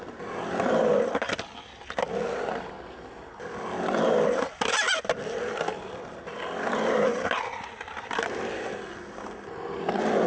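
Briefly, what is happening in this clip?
Skateboard on concrete: wheels rolling with sharp clacks of the board hitting the ground.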